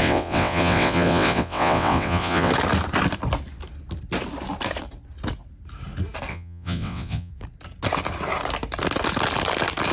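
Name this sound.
plastic packaging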